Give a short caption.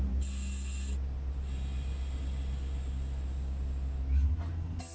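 Tornos Swiss GT 32 CNC lathe turning a brass part: a steady low motor hum with a hiss from the cutting that comes and goes.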